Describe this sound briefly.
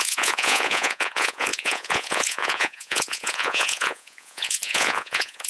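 A pile of makeup brushes being sorted by hand on a tabletop: handles and metal ferrules clicking and clattering against each other and the table in quick bursts with short pauses.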